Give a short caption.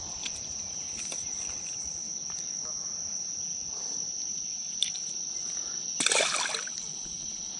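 Insects buzzing outdoors in a steady, high-pitched drone.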